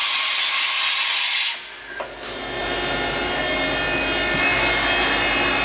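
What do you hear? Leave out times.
Wasino WMC3 vertical machining center working its automatic tool changer: a clack.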